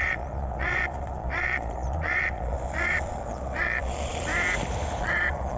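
Live decoy hen duck quacking in a long, even series, about one quack every three quarters of a second. This is the decoy calling to draw wild drakes in.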